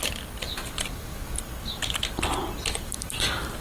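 Computer keyboard typing: irregular, scattered keystrokes, the sharpest one just after the start, over a faint steady hiss.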